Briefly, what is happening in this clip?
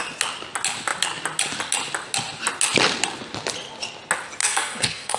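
Table tennis rally: the celluloid-type ball clicks sharply off the rackets and the table in quick succession.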